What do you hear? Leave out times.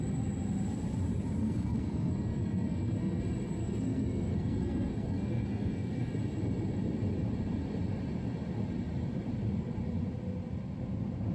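Trenitalia double-deck commuter train pulling out of an underground station: wheels rumbling over the rails and the motors whining with a rising pitch as it picks up speed.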